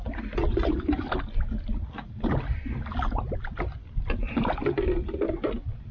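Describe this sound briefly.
Small outrigger fishing boat rocking on the water, with water lapping against the hull and irregular knocks and taps from the boat and gear.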